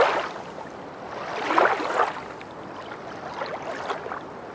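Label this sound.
water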